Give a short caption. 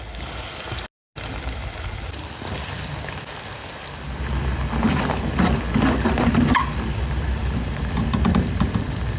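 Breaded pasta deep-frying in hot oil, a steady sizzle, broken by clinks and scrapes of a wire spider strainer stirring the pieces and lifting them out of the pan.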